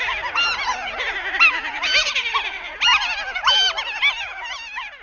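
Several high-pitched voices cackling with laughter, a chattering jumble of squeaky giggles that fades near the end.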